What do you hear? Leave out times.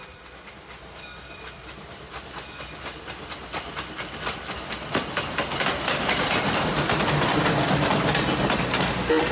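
Steam-hauled passenger train, its wheels clacking over rail joints as it rolls along.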